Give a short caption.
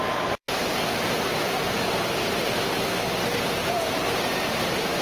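Loud, steady babble of a crowded exhibition hall, many voices and machinery blurring into one even roar.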